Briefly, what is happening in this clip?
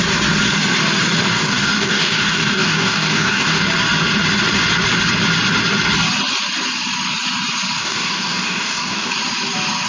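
Electric grinder running, its blade milling seeds and grain into a fine powder, a steady loud motor whir with grinding noise.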